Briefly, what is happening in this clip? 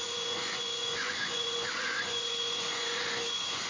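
90 mm electric ducted fan of a large RC MiG-15 model jet running on the bench, a steady high whine over a loud rush of air sucked in through the nose intake, like a vacuum machine.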